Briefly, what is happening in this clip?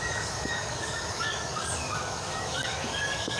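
Chickens and other birds calling: many short, overlapping clucks and chirps.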